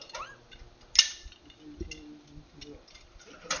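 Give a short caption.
Metal chain and a hanging tin can clinking and knocking as a young Japanese macaque climbs into the can and shifts about inside it, with scattered sharp clanks.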